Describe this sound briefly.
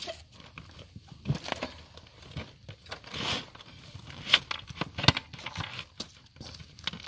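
Irregular clicks, knocks and rustling, as of objects and gear being handled.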